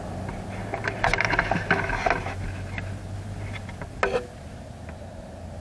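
A vehicle engine idles steadily with a low hum. A cluster of sharp clicks and knocks comes about a second in, and one more sharp knock follows a little after four seconds.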